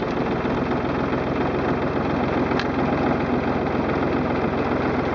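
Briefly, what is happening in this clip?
PTO-driven screw log splitter turned by a running tractor, a steady mechanical drone, as its spinning threaded cone bores into logs, with wood splintering and four sharp cracks as the logs split apart.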